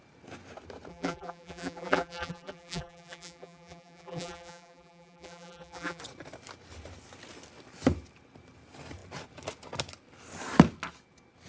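Scissors cutting the packing tape on a cardboard box, with tape tearing and cardboard scraping. Scattered knocks from handling the box, the sharpest about eight and ten and a half seconds in.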